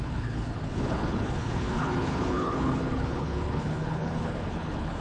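City street traffic noise: road vehicles running steadily past, with a low engine hum throughout.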